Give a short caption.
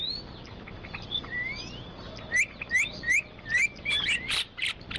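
Javan myna singing vigorously: a fast, unbroken stream of sharp clicks, chatters and short rising whistles.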